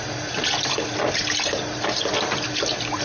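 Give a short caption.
Kitchen tap running into a stainless steel sink as raw chicken is rinsed by hand.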